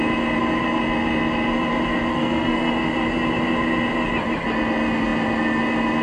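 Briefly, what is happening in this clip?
Electric motor and gears of a radio-controlled car whining steadily at an even pitch as it drives.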